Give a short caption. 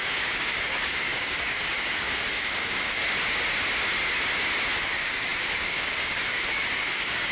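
Water pouring over a check dam, a loud steady rush.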